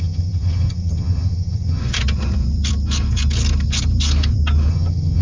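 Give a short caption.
Ratchet wrench clicking in short, irregular runs as the 10 mm transmission pan bolts are backed off.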